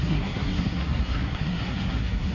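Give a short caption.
Steam locomotive hauling a train of coaches past.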